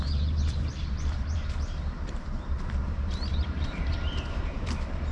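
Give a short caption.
Songbirds singing in repeated trills over footsteps at a steady walking pace on a paved path.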